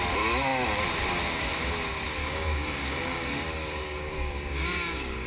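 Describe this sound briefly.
Motocross dirt bike engine under hard riding, its pitch rising and dropping over and over as the throttle opens and shuts through the corners and straights.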